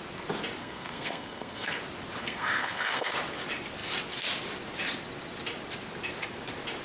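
Scattered light scrapes and rustles of a spatula spreading contact cement on the layout base and a Woodland Scenics grass mat being laid back down and pressed flat by hand, with sharper ticks about two and a half and four seconds in.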